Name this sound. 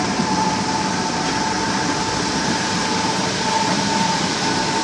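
conveyor belt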